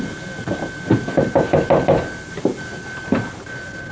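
Knuckles knocking on a wooden front door: a quick run of about eight raps lasting about a second, with a few single knocks before and after. A faint steady high tone runs underneath.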